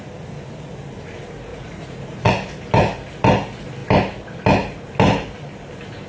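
Six sharp knocks in a steady rhythm, about two a second, each dying away quickly, in the middle of the stretch.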